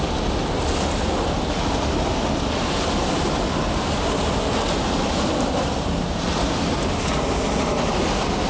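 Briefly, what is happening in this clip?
Small river waves washing on the beach at the water's edge, with wind buffeting the microphone and a steady low hum underneath.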